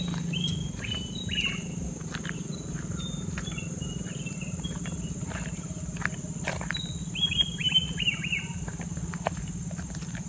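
Birds chirping: runs of short, high, falling notes, one run near the start and a louder one about seven to eight and a half seconds in, over a steady low rumble.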